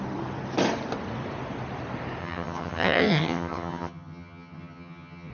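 A steady, low hum from an idling vehicle engine, broken by two short noisy bursts, one about half a second in and a louder one about two and a half seconds in. About three and a half seconds in it drops to a quieter, steady low rumble.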